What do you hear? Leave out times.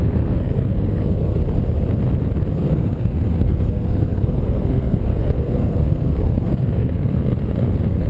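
Wind buffeting the microphone of a hang glider's wing-mounted camera in flight: a loud, steady, low-pitched rush of airflow.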